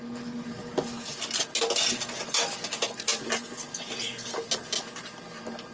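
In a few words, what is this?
repair tools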